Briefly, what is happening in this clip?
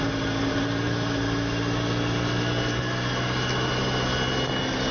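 RotorWay Talon A600 helicopter's flat-four engine and rotor running on the ground, heard from inside the cockpit.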